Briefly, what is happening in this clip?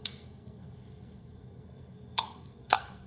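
Fingertips poking into thick white slime, each poke letting out a sharp popping click of trapped air.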